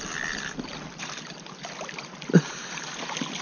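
Small hooked catfish being reeled in at the water's edge: water splashing and rippling, over faint trilling of night insects, with one sharp knock about two and a half seconds in.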